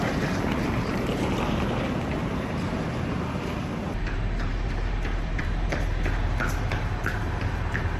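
Railway station platform ambience: a steady rumble of trains and hall noise, with a low steady hum joining about four seconds in. Footsteps tick on the paving at walking pace through the second half.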